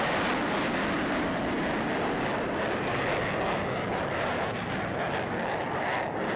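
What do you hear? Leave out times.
Jet roar from a pair of F-15DJ fighters and their twin F100 turbofan engines.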